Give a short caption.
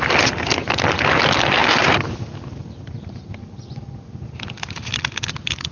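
Irregular rustling and crinkling close to the microphone, with many small clicks: things being handled and rummaged through, likely packaging.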